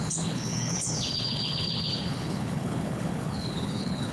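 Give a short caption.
Birdsong.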